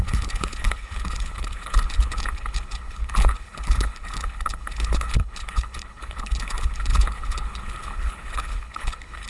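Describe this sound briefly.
Specialized Demo 8 I downhill mountain bike ridden fast down a wet, muddy trail: wind rumbling on the microphone, with the bike's rattle and many sharp knocks over rough ground.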